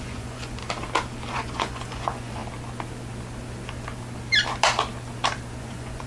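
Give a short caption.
Plastic blister package of a diecast model car being pried and torn open by hand.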